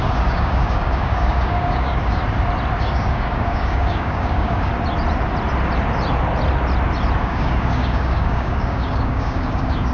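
Street ambience picked up by an action camera while walking: a steady wind rumble on the microphone over passing road traffic, with a short high chirp repeating about twice a second.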